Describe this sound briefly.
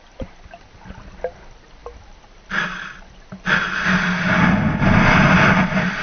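Underwater sound through an action camera's waterproof housing: faint water noise with scattered small clicks.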